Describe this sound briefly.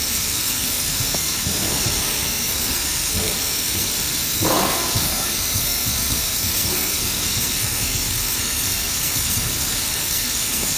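Cleaning foam fizzing steadily on a car door panel as its bubbles pop, a constant hiss, with a few faint brief touches as a gloved finger draws through the foam.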